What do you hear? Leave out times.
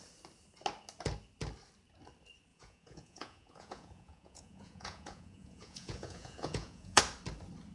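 Plastic screen bezel of a Sony VAIO SVE17 laptop being prised off by hand, its retaining clips snapping loose in irregular sharp clicks.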